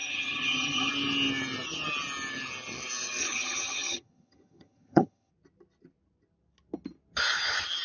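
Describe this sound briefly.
Angle grinder working a knife blank of spring steel.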